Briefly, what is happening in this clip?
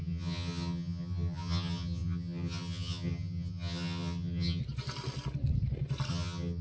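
Goat being hand-milked into a stainless steel pot.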